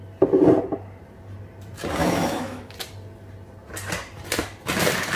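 Handling noises on a kitchen counter: a few knocks and a click as a glass mixing bowl is moved, then plastic packets of cottage cheese rustling as they are picked up near the end.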